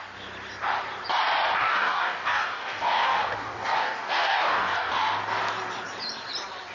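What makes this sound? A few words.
footsteps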